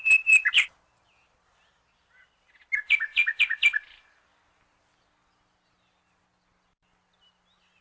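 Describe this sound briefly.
A small bird chirping in four short bursts of quick, repeated trilled notes.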